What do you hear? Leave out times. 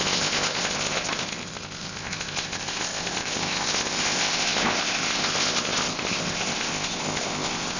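A mass of small Category 1 consumer fireworks going off together.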